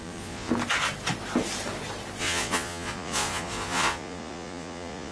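A series of faint, soft clicks and rustles, as of small objects being handled, which stop about three and a half seconds in; otherwise quiet room tone.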